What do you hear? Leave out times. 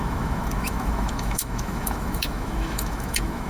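Someone eating.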